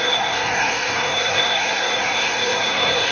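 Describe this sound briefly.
Hot Tools One Step Blowout Volumizer hot-air brush dryer switched on at its heat setting.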